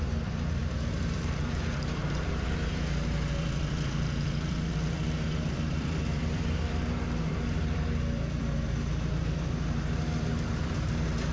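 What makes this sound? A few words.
lawn mower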